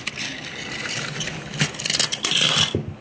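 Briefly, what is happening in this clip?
A child's short high vocal squeal.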